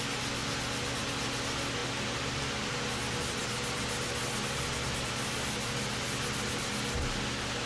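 Hand sanding of a primed plastic model hood with an abrasive sheet on a sanding block: soft rubbing strokes under a steady hum and hiss. One low thump comes about seven seconds in.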